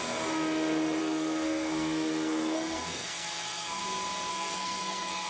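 Converted Harbor Freight benchtop mini-mill cutting aluminum with an end mill: the spindle and the cut ring with pitched tones that change a few times as the tool moves, over the steady hiss of a compressed-air nozzle blowing chips off the cutter.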